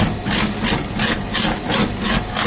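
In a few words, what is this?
mezzaluna knife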